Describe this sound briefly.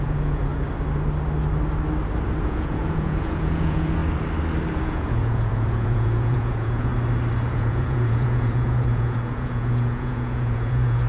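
Suburban electric multiple-unit train approaching slowly, heard as a steady low electrical hum over a constant rushing noise.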